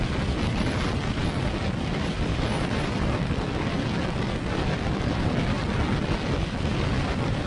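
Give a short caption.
Yamaha NMAX scooter with an RS8 CVT set riding at a steady cruise: an even low rush of wind on the microphone mixed with engine and road noise, with no change in speed.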